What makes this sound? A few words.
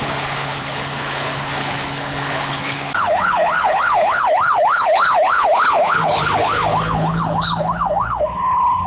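siren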